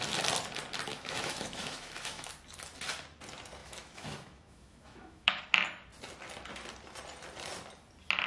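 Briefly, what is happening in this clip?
Handling noise from flat-pack furniture being unpacked: cardboard packaging scraping and rustling, chipboard panels knocking and sliding, and a paper instruction sheet rustling, in a run of short irregular bursts.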